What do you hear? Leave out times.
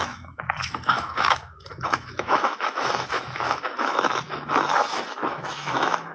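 Close-miked crunching and chewing of foam ice thickly coated in matcha powder.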